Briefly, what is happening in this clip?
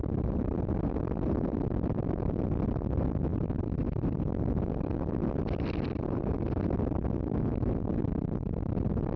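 Steady wind roar and buffeting on the microphone of a wing-mounted camera as a hang glider flies through the air.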